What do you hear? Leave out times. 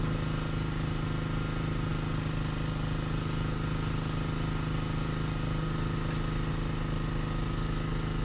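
An engine running steadily at a constant speed, its pitch and loudness unchanged throughout.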